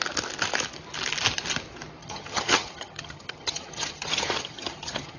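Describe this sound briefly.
Plastic wrapper of a frozen-yogurt ice bar crinkling as it is torn open and peeled back by hand.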